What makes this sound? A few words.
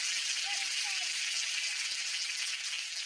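audience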